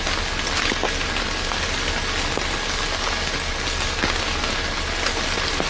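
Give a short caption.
Soft rain falling: a faint, steady patter with scattered single drops ticking through it.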